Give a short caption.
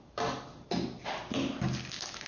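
Large mass of slime kneaded and pressed by hand, giving irregular small clicks and crackles.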